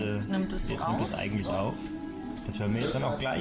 Konspiratives Frühstück 30 Oktober 2009
Vorbereitung der Feldforschung
Hamburg, Germany